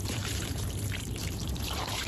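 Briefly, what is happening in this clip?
Water poured from a plastic bucket onto an unhooking mat, splashing and trickling, with a few light handling knocks.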